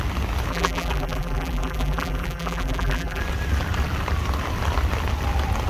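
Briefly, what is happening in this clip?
Rain pattering steadily on an umbrella.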